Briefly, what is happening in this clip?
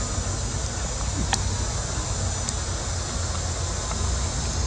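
Steady high-pitched drone of insects in the forest, with a low rumble underneath and a few scattered sharp clicks, the loudest late on.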